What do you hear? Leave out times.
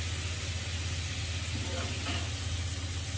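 Persimmon slices sizzling in a frying pan as splashed-in white wine bubbles around them: a steady sizzle with a dozen or so short sharp clicks scattered through it. A low steady hum runs underneath.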